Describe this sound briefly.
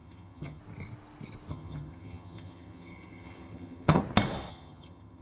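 Light metallic clicks and taps as the axle nut on a tractor's front wheel hub is worked loose with a steel adjustable spanner.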